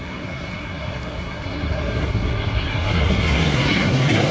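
Twin-engine jet airliner taking off at full thrust: a loud, dense jet roar that grows louder from about two seconds in as the plane lifts off and passes, with a thin high whine above it that fades near the end.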